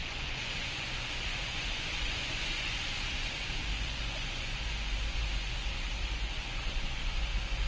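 Steady outdoor background noise: an even hiss with a low rumble that grows stronger about halfway through, with no bird calls.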